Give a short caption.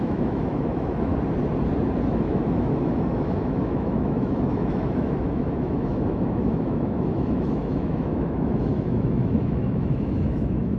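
New York City subway train rumbling in the tunnel, a steady low rumble that echoes through the station and slowly grows louder.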